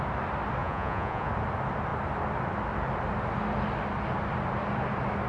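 Steady outdoor background noise: a constant rush with a low, even engine-like hum underneath, as from distant road traffic.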